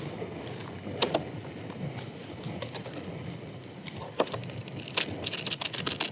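Paper-and-foil lid of an instant ramen cup being handled and peeled back: a couple of sharp clicks, then a quick run of crisp crinkles near the end, over a steady low rumble.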